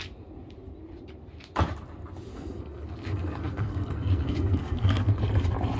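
Small casters of a wooden furniture dolly rolling over asphalt under a heavy flat-packed cabinet box, a low rumble that starts about three seconds in. A single sharp knock comes about a second in.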